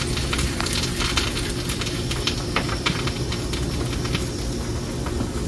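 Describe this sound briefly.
Rolling pin working a stuffed paratha on a rolling board: faint, irregular light taps and rubbing over a low steady hum.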